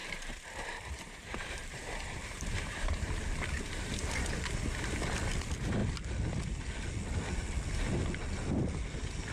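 Downhill mountain bike rolling fast down a dirt trail: tyres rumbling over the ground with many small clicks and rattles from the bike. It grows louder about one to three seconds in as the speed picks up.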